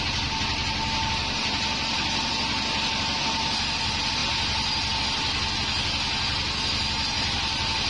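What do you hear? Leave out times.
Homemade band sawmill running steadily, its blade ripping lengthwise through a plank of wadang wood, with a steady whine over a low motor drone.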